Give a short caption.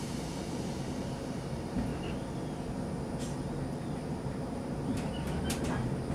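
Inside a Southern Class 455 electric multiple unit on the move: a steady rumble of wheels on rail, getting slowly louder.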